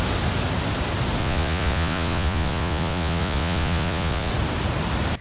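Steady rush of a waterfall cascading over rocks, an even roar with no distinct events, cutting off abruptly about five seconds in.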